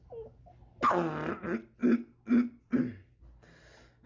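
A child coughing: one harsh cough about a second in, then three shorter voiced coughs about half a second apart.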